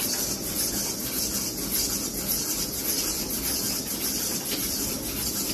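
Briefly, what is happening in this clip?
Maicat robot cat walking across carpet: its leg servos whirring and its plastic feet scuffing the pile in quick, even strides, heard as a steady hiss with a regular pulse.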